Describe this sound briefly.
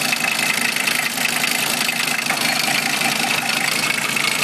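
VW T4's 2.4-litre five-cylinder AAB diesel engine idling steadily, heard up close in the engine bay.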